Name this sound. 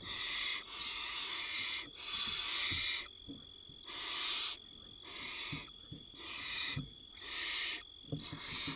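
barn owl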